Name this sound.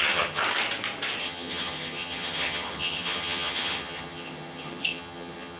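plastic packaging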